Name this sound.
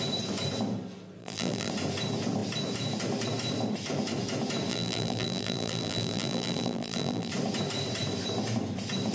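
spot welder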